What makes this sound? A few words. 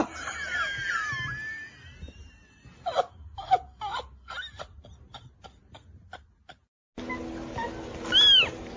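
cat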